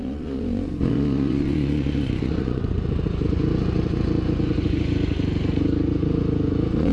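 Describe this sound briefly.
Dirt bike engine running hard under throttle, its pitch rising and falling as the rider opens and closes the throttle. It drops off and climbs again several times.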